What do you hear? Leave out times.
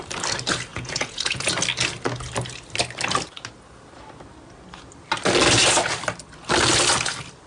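Hands squeezing and pressing a clear, bubble-filled green slime, making loud wet squelching with dense runs of small pops, in bursts with two short lulls.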